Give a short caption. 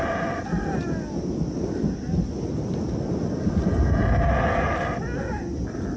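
Jungle ambience.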